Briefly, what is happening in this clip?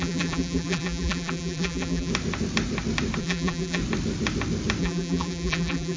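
Irregular light ticking and crackling from a stainless steel pan of salmon and vegetables as it heats, over a steady low hum.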